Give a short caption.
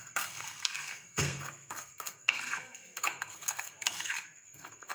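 Metal spoon scraping and clinking against a ceramic plate in irregular strokes while spreading spice marinade over a fish fillet.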